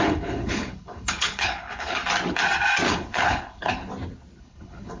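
A couple of strokes of a hand file on a workpiece clamped in a small bench vise, then a quick run of clicks and knocks, loudest about three and a half seconds in, as the tools and the vise jaws are handled.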